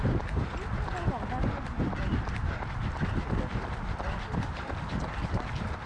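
Running footsteps on a tarmac path, the camera-carrier's own steady stride jolting the microphone in a regular beat of low thuds, about three a second, mixed with other runners' footfalls close by.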